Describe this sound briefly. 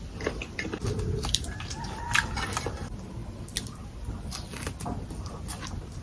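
A person chewing food, with faint scattered clicks of fingers mixing food on a metal plate.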